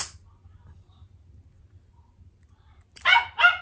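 Two sharp clicks right at the start as the hinged lid of an electric lighter is flipped open, then a dog barking twice near the end.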